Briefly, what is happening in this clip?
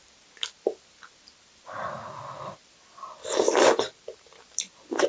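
Close-miked eating sounds.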